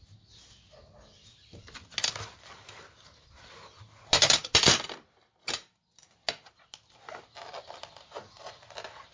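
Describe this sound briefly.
Scissors snipping and cutting around a circle in a sheet of EVA foam, with the foam sheet rustling and bending as it is handled.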